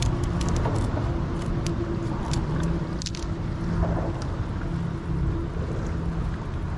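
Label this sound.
scissors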